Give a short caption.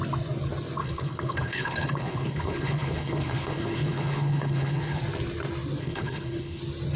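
Hot oil in a wok crackling and sizzling as a deep-fried breaded chicken fillet is lifted out with a metal slotted spatula.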